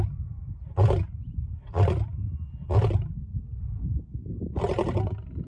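Male lion roaring, the bout tailing off into a run of short grunting calls about one a second, growing weaker. A brief, rougher call follows about four and a half seconds in.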